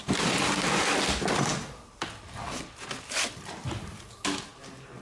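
Rummaging through junk: a loud scraping, rustling stretch for about a second and a half, then a couple of sharp knocks.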